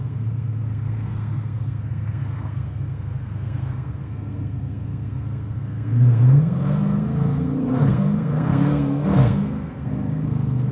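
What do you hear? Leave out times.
Dodge Challenger R/T's 5.7-litre Hemi V8 heard from inside the cabin while driving: a steady cruise.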